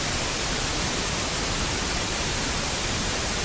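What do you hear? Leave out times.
Steady, even hiss of static from the recording's microphone or sound input, with no other sound standing out.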